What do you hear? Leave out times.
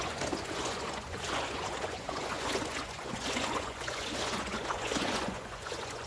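Shallow sea water splashing and lapping as dogs swim and paddle.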